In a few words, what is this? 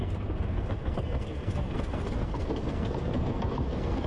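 steam train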